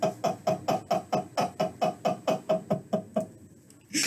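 A person laughing: a long run of quick, rhythmic 'ha' bursts, about six a second, growing weaker and stopping about three and a half seconds in.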